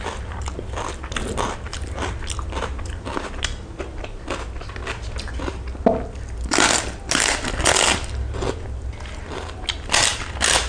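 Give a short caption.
Close-miked eating.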